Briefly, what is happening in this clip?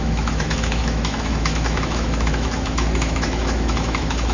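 Typing on a Skyloong GK68XS 68% mechanical keyboard with stock Gateron Red linear switches and XDA keycaps: a run of irregular key clacks. A steady low hum sits underneath.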